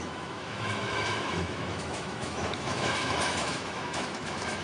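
Tram running along street track, heard from inside the driver's cab: a steady low rumble with scattered clicks and rattles.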